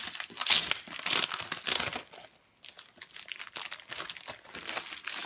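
Clear plastic cellophane packaging crinkling as a scrapbook paper pad is unwrapped, with tape peeled from the flap and the sleeve pulled back. There are many quick rustles, a short pause a little before the middle, then more crinkling.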